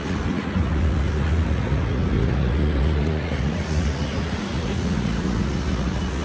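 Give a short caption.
A large vehicle's engine running steadily close by, over traffic noise.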